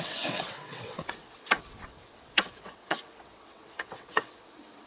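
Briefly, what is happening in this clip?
Wooden Langstroth frames knocking and scraping against each other and the hive box as they are slid along a horizontal hive, with honeybees buzzing around.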